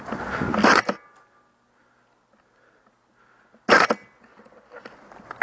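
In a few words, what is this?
footsteps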